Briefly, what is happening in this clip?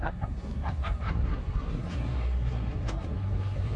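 Boat's outboard motor running at a steady low speed, with wind buffeting the microphone and water rushing past the hull.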